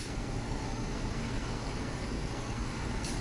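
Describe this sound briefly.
Passenger train standing with its diesel engines running in a steady rumble.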